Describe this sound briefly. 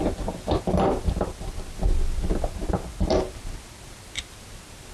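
Irregular light clicks and taps of screws, a screwdriver and a metal closet-rod bracket being handled against a wall as the bracket's screws are started loosely by hand.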